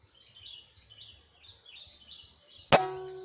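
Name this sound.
air rifle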